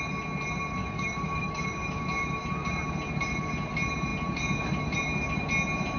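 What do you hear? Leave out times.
Diesel switcher locomotive BN 3613 approaching and passing close, its engine rumble and the rolling noise of the train growing steadily louder.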